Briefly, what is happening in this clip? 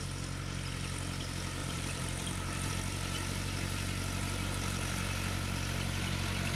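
Farm tractor engines running steadily while pulling hay machinery.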